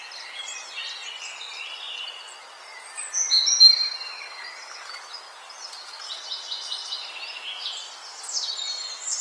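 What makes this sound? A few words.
bird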